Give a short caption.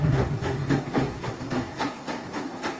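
Hands working a fitting at a chrome wall-mounted washing-machine tap.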